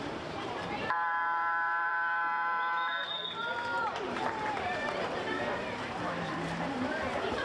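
Water polo game horn (buzzer) sounding one steady blast for about two seconds, starting about half a second in, with a short referee's whistle as it ends. Spectators shout over it.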